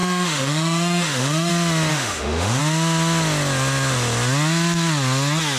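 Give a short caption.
Chainsaw cutting oak limbs, its engine revving up and dropping back again and again.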